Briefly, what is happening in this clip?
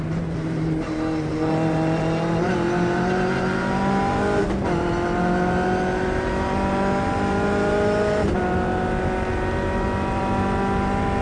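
Phantom S21 race car's engine at racing speed, heard from the cockpit.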